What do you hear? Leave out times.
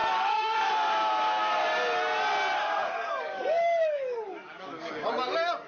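A crowd of people shouting and hollering together, loud.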